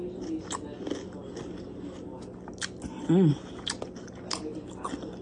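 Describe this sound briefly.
Close-up chewing of a crunchy cucumber and tomato salad: wet crunches and mouth clicks.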